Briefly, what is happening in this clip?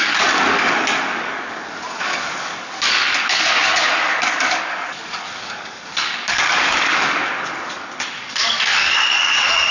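Skateboards on a concrete floor in an echoing underground car park: wheels rolling, tails popping, and boards slapping down and clattering during flatground flip tricks, about a dozen sharp impacts, each ringing on in the reverberation.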